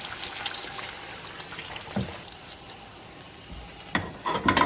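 Breaded pickle slices frying in hot oil in a pan: a steady sizzle with fine crackling. A single knock about two seconds in and a few clicks near the end come from metal tongs lifting the pickles out.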